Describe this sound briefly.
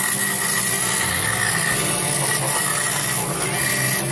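Record Power scroll saw running steadily, its fine blade sawing through a thin piece of wood as the work is turned along a curved line.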